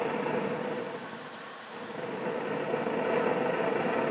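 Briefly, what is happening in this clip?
1954 Primus 862 pressurised brass blowlamp burning with a steady flame noise.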